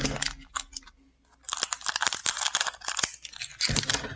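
Scissors snipping open a foil trading-card booster pack, the wrapper crinkling in a dense run of crackles and snips from about two seconds in, with a knock near the end.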